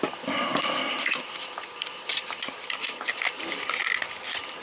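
Irregular small clicks and scrapes from handling a Nokia 1100 mobile phone's plastic body, sliding a SIM card into its metal holder.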